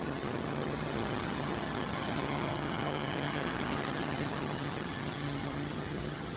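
Street traffic noise with a motor vehicle's engine passing close by, slightly louder about halfway through.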